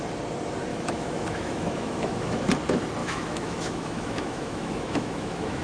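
Freshly cut metal key blade going into and turning in a BMW car door's lock cylinder: a series of small clicks and scrapes, the loudest a cluster a little under three seconds in, over steady outdoor background noise.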